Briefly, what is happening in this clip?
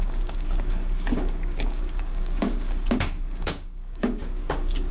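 Metal spoon stirring chicken pieces in an enamel pot over a steady sizzle of the cooking, with several sharp knocks and scrapes of the spoon against the pot.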